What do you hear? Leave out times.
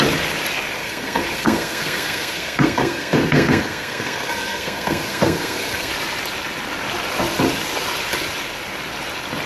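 Chicken pieces frying in oil in a nonstick pot, with a steady sizzle while they brown.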